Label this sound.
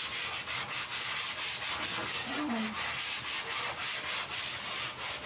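scrub brush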